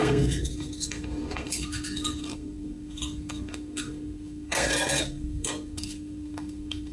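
Small clicks and scrapes of hands working construction wire and a plastic snowboard binding strap, with two somewhat louder handling noises, about half a second and about four and a half seconds in. A faint steady hum sits underneath.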